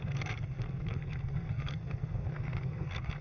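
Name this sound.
wind and water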